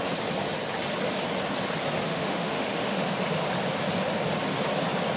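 Steady rush of running stream water, an even hiss that does not change.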